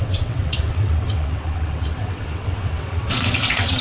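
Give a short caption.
Hot oil sizzling and crackling in a wok over a firewood stove.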